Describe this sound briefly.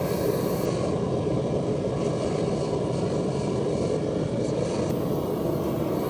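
Gas burner of a scrap-metal melting furnace running with a steady, loud rushing noise.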